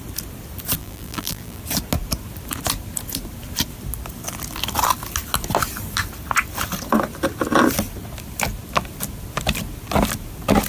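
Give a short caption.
Fingers poking and pressing glossy slime, giving many small, irregular pops and clicks, with a few louder snaps.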